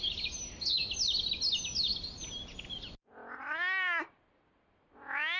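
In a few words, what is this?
cat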